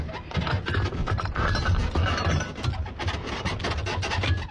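Hands handling an SPG-9 recoilless launcher and its round, with repeated metal knocks, clicks and rubbing as the launcher is reloaded.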